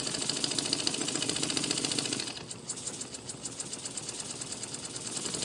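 A miniature single-cylinder oscillating steam engine running on compressed air, making a rapid, even ticking of exhaust puffs. It slows and nearly stops about two and a half seconds in, then picks up speed again about a second later.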